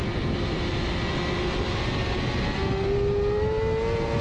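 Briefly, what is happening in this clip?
Onboard sound of a Honda CBR1000RR superbike's inline-four engine at track pace.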